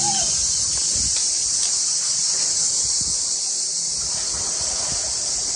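Steady, high-pitched chorus of cicadas.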